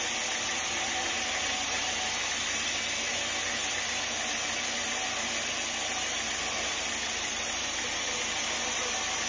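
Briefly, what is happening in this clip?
Band sawmill running steadily, its blade cutting through a young teak log over the drone of the mill's engine.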